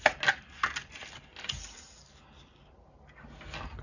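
A deck of tarot cards handled and shuffled in the hands: a run of sharp card clicks and snaps over the first two seconds, then quieter.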